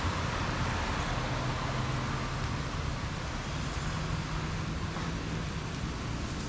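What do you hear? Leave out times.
Passing road traffic: a steady mix of car engine hum and tyre noise.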